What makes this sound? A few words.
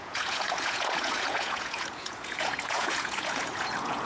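water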